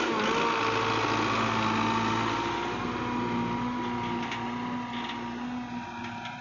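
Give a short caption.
A Belarus 510 tractor's four-cylinder diesel engine runs steadily under load as it pulls a laser land leveler over the field.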